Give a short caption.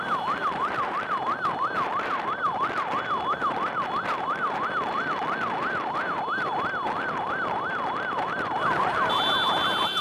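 A siren in a fast warble.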